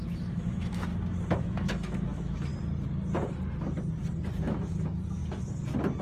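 An engine running steadily with a low drone, with scattered clicks and knocks over it.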